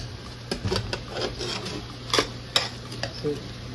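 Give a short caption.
Boiled potatoes being mashed in a metal stockpot.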